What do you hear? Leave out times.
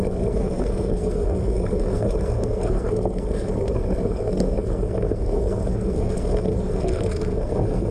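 Steady loud rumble of wind on the microphone and tyres on rough ground while riding a cyclocross bike off-road.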